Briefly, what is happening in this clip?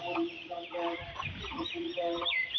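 Chickens clucking in repeated short calls, with small birds chirping rapidly over them.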